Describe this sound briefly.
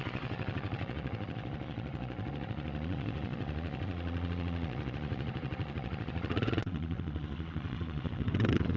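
Engines of quad bikes and large off-road motorcycles running as they pass and churn through a muddy track, the engine note rising and falling with the throttle.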